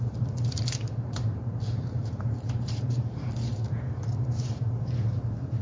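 Crisp dried meringue cookies being handled and lifted off parchment paper: light, scattered crackles and papery rustles, over a steady low hum.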